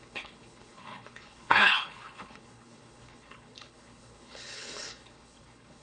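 Eating sounds of a person having sushi: quiet chewing and small mouth clicks. A loud, short cough-like huff of breath comes about one and a half seconds in, and a softer rush of breath comes about four and a half seconds in.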